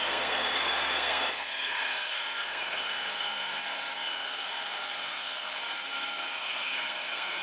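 Milwaukee cordless circular saw with a 24-tooth blade spinning up with a short rising whine, then cutting steadily in a shallow scoring pass through melamine board, the blade set to about a third of its depth to keep the top face from tearing out. It runs for about eight seconds and cuts off just before the end.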